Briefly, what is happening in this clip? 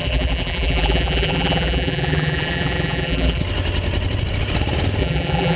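Motorcycle engine running on the road, its pitch rising and settling several times with throttle and gear changes, under heavy wind noise on the microphone.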